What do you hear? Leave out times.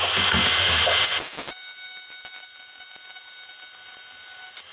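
AC TIG welding arc on an aluminium header tank, buzzing and crackling with a low hum. It comes in two bursts.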